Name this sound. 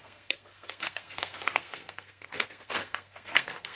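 paper bag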